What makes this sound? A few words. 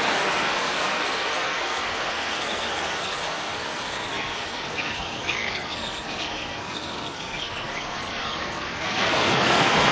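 waves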